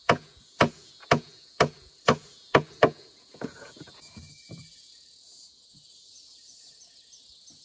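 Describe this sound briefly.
Nails being driven into a wooden box of thin boards with the back of a heavy machete used as a hammer.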